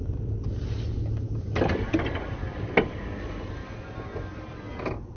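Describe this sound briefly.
Low steady rumble of a car driving slowly, heard from inside the cabin.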